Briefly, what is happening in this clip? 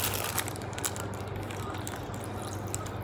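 Thin plastic bag crinkling and crackling in the hands as it is handled and opened.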